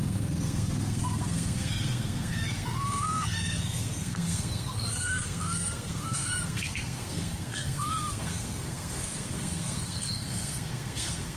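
Short arched chirping calls, several in quick succession through the middle, over a low steady hum.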